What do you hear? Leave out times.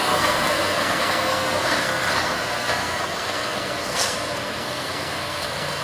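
Heavy truck's diesel engine running steadily and gradually growing fainter.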